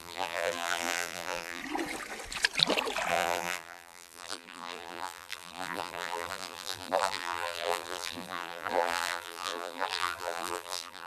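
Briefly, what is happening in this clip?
Water splashing and trickling against a canoe, in uneven spurts of small splashes and drips with a couple of short lulls.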